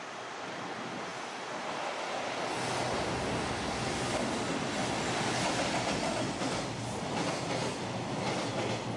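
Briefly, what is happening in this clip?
Freight train of container wagons passing at speed.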